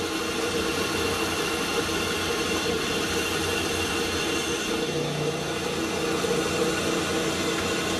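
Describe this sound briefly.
A few light clicks.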